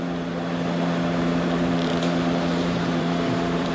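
A steady hum with several fixed pitches, with faint clicks about two seconds in and again near the end from a ratchet and 14 mm socket working the oil drain plug loose.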